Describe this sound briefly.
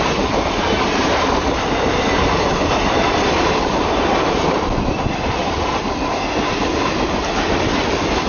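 Blue Indian Railways express coaches passing at speed close by: a steady rumble with wheels clattering over the rail joints.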